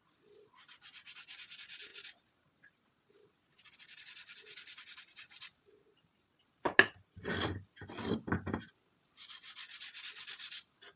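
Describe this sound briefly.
Hand rubbing wood stain onto AK-47 wooden handguards in short, soft strokes.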